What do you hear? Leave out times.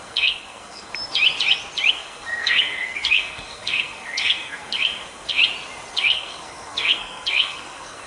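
Eurasian nuthatch singing.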